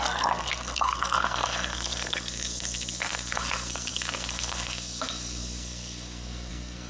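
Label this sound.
pouring drink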